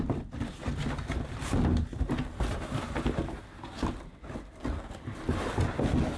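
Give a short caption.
Cardboard packing inserts scraping and rustling, with repeated knocks, as a Dyson DC01 vacuum cleaner's wand is pulled out of the bottom of its box.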